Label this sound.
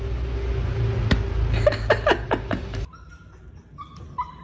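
dog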